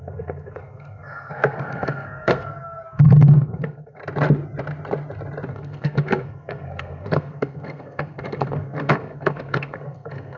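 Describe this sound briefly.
Pliers clicking and snipping at the wiring of a refrigerator's evaporator defrost thermostat: many small sharp clicks.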